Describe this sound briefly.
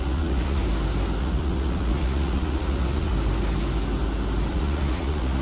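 Steady, loud rumble and rush of a ship underway with a pilot boat running alongside: engine drone mixed with churning water and wind.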